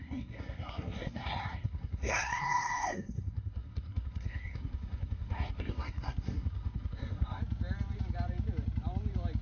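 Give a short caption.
A vehicle engine idling steadily under people talking.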